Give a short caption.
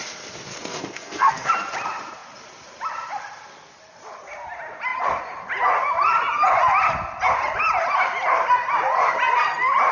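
A team of harnessed sled dogs yipping, barking and whining together, many voices overlapping; after a few scattered barks and a short lull.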